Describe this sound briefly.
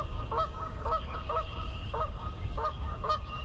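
A flock of geese honking in runs of rapid short calls with brief pauses.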